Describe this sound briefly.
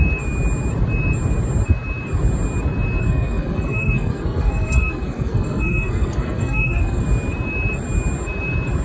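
Descent alarm of a MEC Crossover 2659ERT electric scissor lift sounding as the platform lowers: a high, evenly pulsing tone over a low rumble.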